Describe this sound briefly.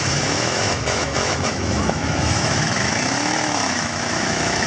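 Several V8 pickup trucks and SUVs in a demolition derby running hard, their engines revving up and down over and over, with a few sharp bangs of trucks colliding.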